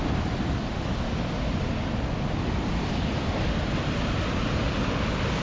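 Avalanche Creek's whitewater rushing through a narrow rock gorge: a steady, loud, unbroken rush of water.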